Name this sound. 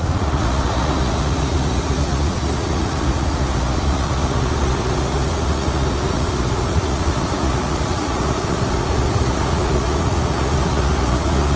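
diesel train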